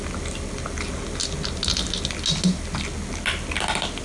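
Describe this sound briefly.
A cat eating dry kibble from a bowl: irregular sharp crunches that come in small clusters.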